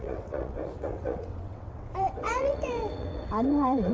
This front garden model train setup is stunning complete with station, different types of DB locomotives plus all the accompanying sounds. It attracts a small, but admiring, crowd of adults, children and cameras. alike.
Berlin, Germany, 13 November 2011, ~16:00